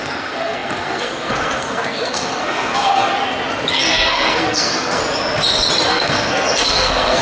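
Basketball being dribbled on a hardwood gym floor amid steady crowd chatter and scattered shouts, echoing in a large gymnasium.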